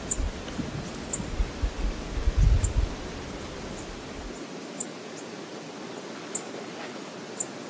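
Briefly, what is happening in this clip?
Steady rush of water over Brooks Falls.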